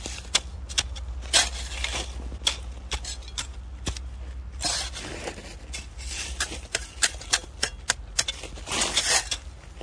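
Small folding shovel digging into and tossing snow: a run of irregular crisp crunches and scrapes as the blade cuts in and snow lands, with a couple of longer scraping strokes.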